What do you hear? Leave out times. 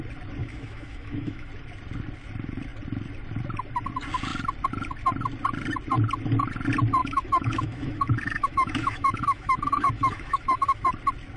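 Tawny owls in a nest box at a feeding.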